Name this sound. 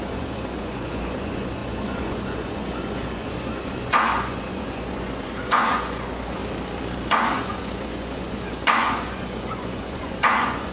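hammer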